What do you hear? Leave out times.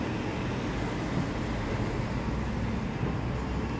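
Steady road-traffic noise from a busy street, an even rumble with no distinct events.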